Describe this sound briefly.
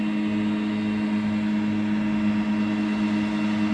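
Hovercraft engine and fan droning steadily across the water, getting louder as the craft comes closer.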